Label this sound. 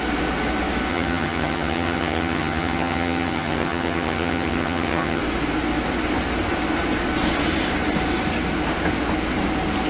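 trolleybus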